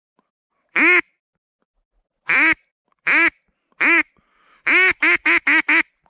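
Mouth-blown duck call imitating a mallard hen: single quacks spaced about a second apart, then a quick run of five quacks near the end.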